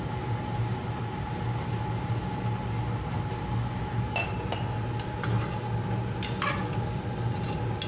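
A steel ladle clinking against the rim and sides of an aluminium pressure cooker while vegetables are stirred: one ringing clink about halfway through, then a few quick clinks near the end. A steady low hum runs underneath.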